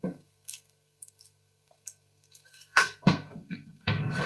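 Metal ladle scraping and clinking against a coated wok while stirring fried rice: a few light taps, then louder scraping strokes about three seconds in and again just before the end.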